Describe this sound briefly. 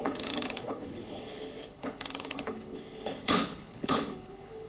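Click-type torque wrench ratcheting in two short rattles, with several sharp single clicks.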